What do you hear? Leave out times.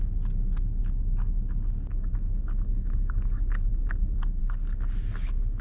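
A Pomsky puppy lapping whipped cream from a small paper cup.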